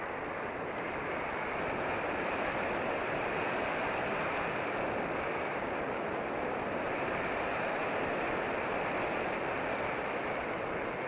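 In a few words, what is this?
RC plane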